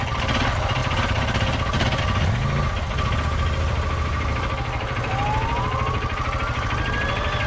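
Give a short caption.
Motorcycle engine running steadily.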